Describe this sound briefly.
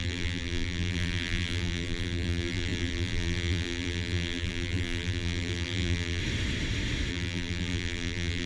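Steady wind rush and road noise from a SYM GTS 250 scooter cruising at constant speed, with wind buffeting the camera microphone.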